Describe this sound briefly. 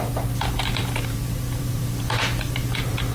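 Typing on a computer keyboard.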